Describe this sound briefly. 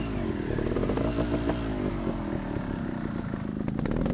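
Trials motorcycle engine revving up and down over and over.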